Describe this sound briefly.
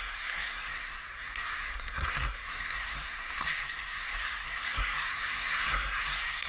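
Splitboard riding through deep powder snow.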